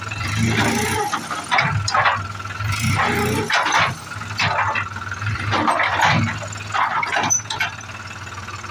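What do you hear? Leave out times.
New Holland tractor's diesel engine running steadily, with a constant low hum.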